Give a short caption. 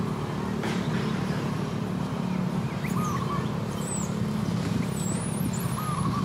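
Young long-tailed macaque crying for its mother.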